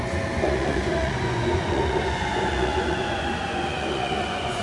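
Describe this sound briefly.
Alstom Metropolis metro train pulling into an underground station and braking: an electric whine that falls steadily in pitch as the train slows, over a low rumble.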